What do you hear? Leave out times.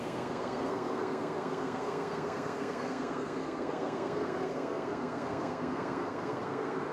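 NASCAR Cup Chevrolet V8 stock-car engines.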